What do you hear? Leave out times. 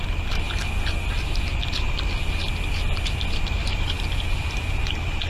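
Raccoon chewing and crunching food close to the microphone: irregular small crunches and clicks.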